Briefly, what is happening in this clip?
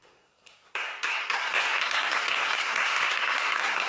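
Small audience applauding: a few scattered claps.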